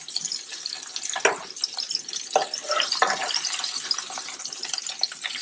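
Chicken thighs sizzling in hot olive oil in a pan, a steady crackling hiss, with a few light clicks of metal tongs as the seared pieces are lifted out.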